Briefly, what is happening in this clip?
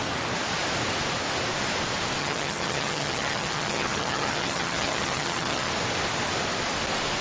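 Water of the Kuang Si waterfall's tiered cascades rushing over the falls in a steady, unbroken roar of falling water.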